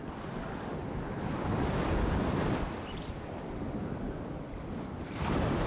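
Small surf breaking and washing up the beach, with wind buffeting the microphone. The wash swells louder twice, about one and a half seconds in and again near the end.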